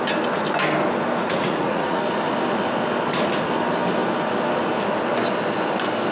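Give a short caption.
Metal spatulas scraping and knocking on the steel cold plate of a rolled-ice-cream pan.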